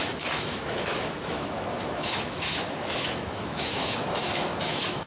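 Aerosol spray paint can hissing in about nine short bursts as paint is sprayed onto an engine.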